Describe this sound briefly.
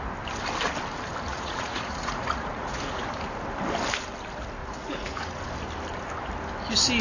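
Water splashing and sloshing from a swimmer doing breaststroke in a pool, with several sharper splashes scattered through.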